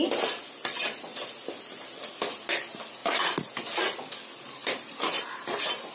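Metal spatula scraping and clinking against the inside of an aluminium pressure cooker as a thick masala paste is stirred, in irregular strokes about twice a second, over a faint sizzle of the paste frying in oil.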